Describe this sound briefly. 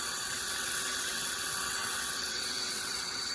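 EGO battery leaf blower running steadily, a constant whine over rushing air as it blows fallen grapes off the track.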